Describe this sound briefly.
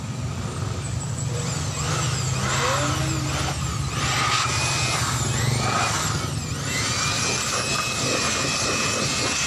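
Handheld electric aspirator blower running steadily, its small motor whining while it blows air into an open desktop computer case. The whine rises and falls in pitch a few times.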